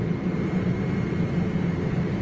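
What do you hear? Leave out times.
Vögele Super 1800-2 crawler asphalt paver's diesel engine running steadily at rest, a deep hum with a thin high whine over it.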